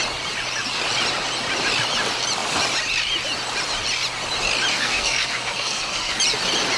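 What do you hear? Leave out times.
Dense chorus of many birds calling at once in a brown pelican and seabird nesting colony.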